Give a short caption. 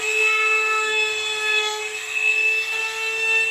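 Handheld electric trimmer (compact router) running at high speed.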